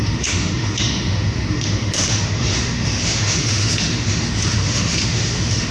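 Eating chicken wings up close: wet chewing and mouth smacks, with a string of short, sharp clicks, the loudest just over two seconds in, over a steady low room hum.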